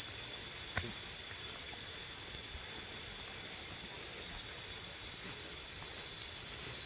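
A steady, high-pitched insect drone holding one unbroken tone over a background hiss, with a couple of faint ticks about half a second in.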